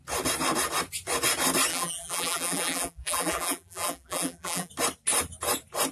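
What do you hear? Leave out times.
Small hand file rasping on the steel wire of a hand-made eel hook clamped in locking pliers, in repeated short strokes: the hook's point being sharpened.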